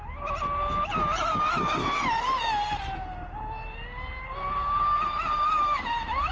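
Radio-controlled V-hull speedboat's motor running with a high whine whose pitch rises and falls as the throttle and turns change, climbing sharply near the end. A louder, rougher rushing stretch comes about one and a half seconds in.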